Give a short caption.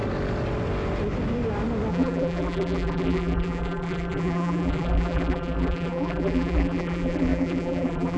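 Suzuki Raider R150 Fi motorcycle's single-cylinder four-stroke engine running under way, its pitch climbing and dropping several times as the revs rise and fall. A steady rush of wind and road noise runs underneath.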